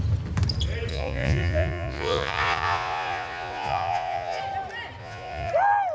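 Basketball bouncing on an indoor court as players dribble and run, with sneakers squeaking on the floor and players shouting; a sharp squeak near the end is the loudest sound.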